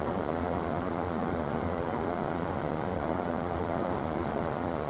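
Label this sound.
wind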